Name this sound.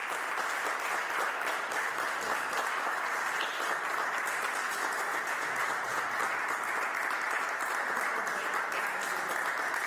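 audience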